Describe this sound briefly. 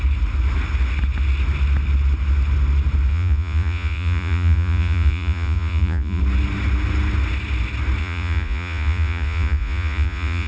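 Heavy wind rumble on the microphone of a camera mounted on a moving car, over steady road and engine noise from a Honda Civic Type R (EK9) cruising; a faint low hum comes and goes a few times.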